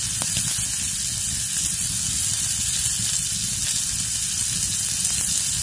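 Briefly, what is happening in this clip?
Raw pork sausage patties frying in a skillet over an open wood fire.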